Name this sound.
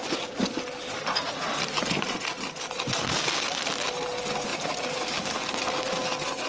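animal calls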